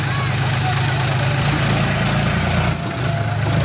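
John Deere tractor's diesel engine running steadily at low revs while reversing a loaded trailer, with a short dip in level near the end.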